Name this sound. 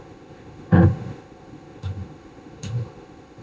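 computer mouse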